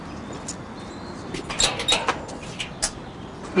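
High-heeled sandals clicking on a concrete sidewalk in a quick run of steps, starting past the middle, over a steady outdoor background hum. A man's voice starts right at the end.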